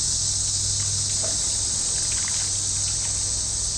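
Steady high-pitched insect chorus of late-summer crickets and other insects, an even unbroken buzz over a low steady hum.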